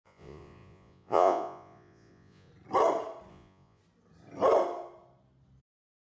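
A large brindle dog giving three deep warning barks, about a second and a half apart, with a low growl starting a second before the first bark and running on between them.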